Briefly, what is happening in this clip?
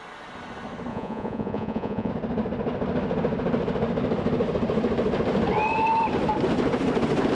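Steam locomotive running and growing louder as it comes closer.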